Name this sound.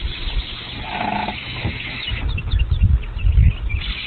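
air suspension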